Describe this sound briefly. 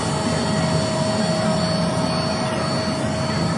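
A COAYU window-cleaning robot's suction fan running steadily, with a constant whirring hiss and a faint steady whine. The fan holds the robot against the glass pane as it moves over it.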